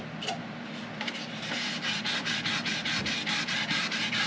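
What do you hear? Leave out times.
Hand wet sanding of a painted motorcycle fuel tank with 2000-grit sandpaper on a pad.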